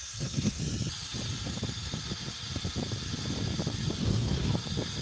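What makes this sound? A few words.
tyre levers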